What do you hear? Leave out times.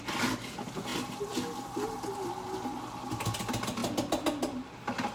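Dishes clinking and water running in a kitchen sink as a mixing bowl is washed by hand, with irregular knocks and clatter throughout.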